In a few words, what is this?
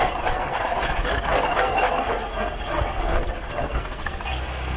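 tractor engine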